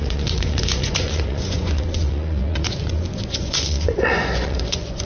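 Light rustling and small scattered clicks of gloved fingers handling a taped stack of lead battery plates and paper separators, with a brief louder rustle about four seconds in, over a low steady hum.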